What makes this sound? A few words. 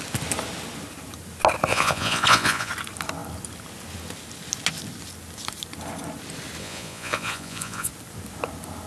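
jar and spoon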